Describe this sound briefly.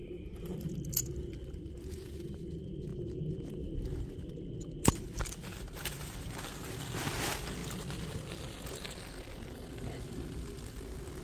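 Plastic maple sap tubing being cut by hand at the tree.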